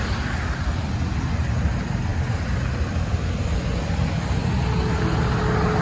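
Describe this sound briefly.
Road traffic passing on a wet highway: a steady noise of tyres and engines with a low rumble.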